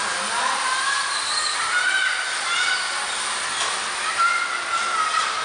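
Electric bumper cars running around an indoor rink: a steady hissing din, with faint distant voices calling over it.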